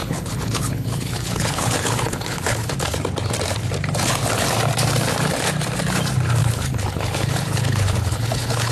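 Brown paper wrapping crinkling and rustling as it is handled and shaken, a steady stream of small crackles and scrapes over a steady low hum.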